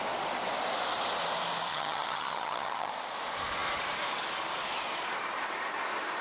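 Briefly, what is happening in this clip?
Road traffic of heavy diesel lorries and cars passing on wet tarmac. There is a steady tyre swish with engine drone, swelling and fading as each vehicle goes by.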